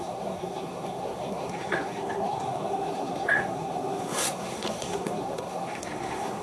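Domestic cat eating chunks of wet food from a ceramic saucer: scattered small wet smacks and clicks of chewing and of food against the dish, the loudest about three and four seconds in, over a steady low hum.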